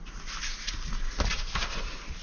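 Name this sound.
handling noise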